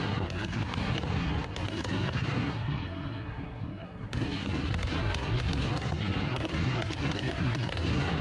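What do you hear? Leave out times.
Fireworks display: a dense, continuous barrage of booms and crackling from bursting aerial shells.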